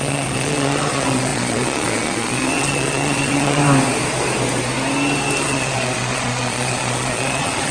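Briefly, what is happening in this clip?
Miele vacuum cleaner running steadily.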